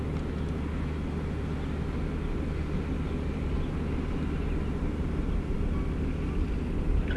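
A steady low engine drone with a rumble of noise beneath it, holding an even level.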